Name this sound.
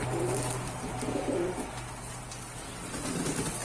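pigeon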